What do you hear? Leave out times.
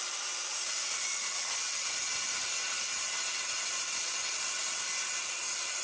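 Spindle moulder fitted with two saw blades running and cutting tenon cheeks in oak, a steady sawing sound.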